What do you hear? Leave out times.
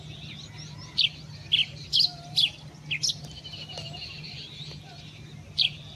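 Small birds chirping with short, sharp calls.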